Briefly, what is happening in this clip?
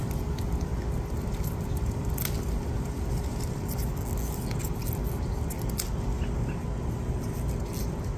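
Pea vines handled and pods picked off by hand.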